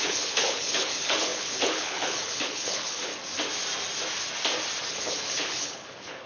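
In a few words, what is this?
board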